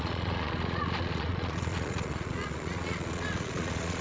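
Honda Scoopy scooter's small single-cylinder engine running steadily at low riding speed, a low even drone.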